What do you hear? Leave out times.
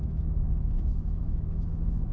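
Cabin noise of a 2023 Nissan Frontier PRO-4X pickup driving while towing a trailer: a steady low rumble of road and engine with a constant hum.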